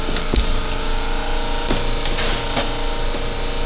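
Steady electrical hum with a few short clicks and a brief soft rustle scattered through it.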